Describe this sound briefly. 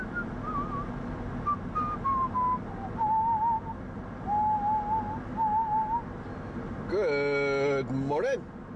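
A person whistling a slow tune, one note at a time with small slides between pitches, over the steady road and engine noise inside a moving car's cabin.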